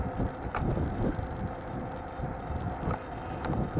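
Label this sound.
vehicle motor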